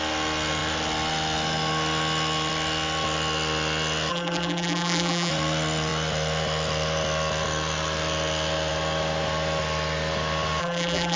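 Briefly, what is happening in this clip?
Small-engine leaf blower running steadily at high throttle, blowing dust and chaff off a combine's corn head.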